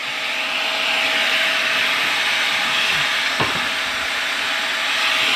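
Angle grinder cutting through stainless steel sink sheet: a loud, steady hiss of the disc biting the metal, with a faint steady tone underneath.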